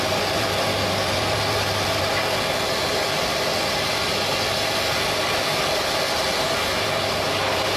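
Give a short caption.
Steady, loud shipyard machinery noise: a constant rushing hiss over a low hum.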